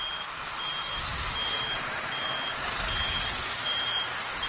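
Motorcycle turn-indicator buzzer beeping in an even rhythm, a little more than one short high beep a second, over road and wind noise while riding slowly in traffic.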